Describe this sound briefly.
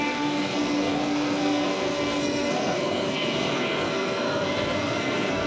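A CF-MASTERT2-16 five-axis CNC router is milling a curved solid-wood part with its spindle and cutter. The sound is steady.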